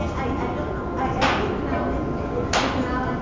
Central, Berlin Mitte - yard ambience
Hinterhof, entrance area of Central cinema
(Sony PCM D50)